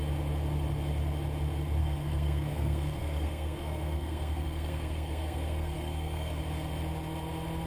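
Kawasaki GPX 600 R's inline-four engine running steadily at cruise; its note drops slightly about three seconds in.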